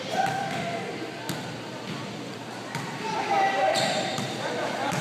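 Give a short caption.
A basketball bouncing on a hardwood gym floor at irregular intervals, each bounce echoing in the large hall, with voices talking in the background.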